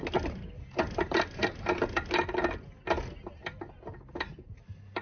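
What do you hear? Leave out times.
Irregular runs of metallic clicks and clanks from hand tools and steel parts, wrench work while taking out a semi truck's driveshaft.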